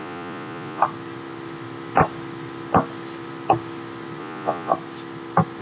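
About nine faint, short clicks at uneven intervals, from the input device used to select and move items on a note-taking screen.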